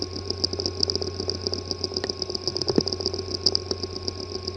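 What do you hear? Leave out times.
Hard disk drive with a physically damaged head-disk assembly, powered up.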